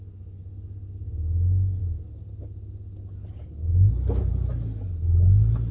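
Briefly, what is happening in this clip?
Toyota Land Cruiser FZJ80's 4.5-litre straight-six running low and slow as the truck crawls over rock ledges. The revs rise and fall several times.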